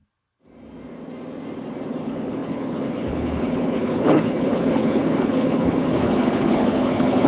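A car driving on a wet road, heard from inside the cabin: a steady engine hum and road noise that fades in from silence and grows louder over the first few seconds, with two brief knocks.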